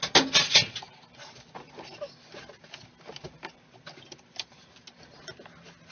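Clicks and knocks from hands handling a plastic-and-metal electric chainsaw chain sharpener, loudest about half a second in, then lighter scattered ticks.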